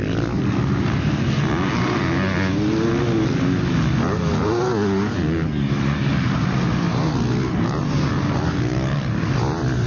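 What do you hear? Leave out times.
Several motocross bikes racing, their engines revving up and easing off in turn, with rising and falling pitches that overlap.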